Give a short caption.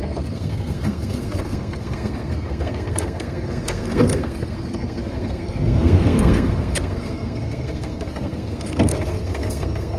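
Boat motor running steadily at low speed.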